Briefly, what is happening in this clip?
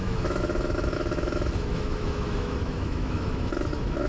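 Kawasaki Ninja RR motorcycle engine accelerating through the gears, its pitch climbing in each gear and dropping back at each shift, over steady wind and road noise.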